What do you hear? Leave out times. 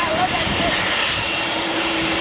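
Jet engines of a KLM Boeing 747 running with a steady whine and a low hum, with voices of onlookers over it.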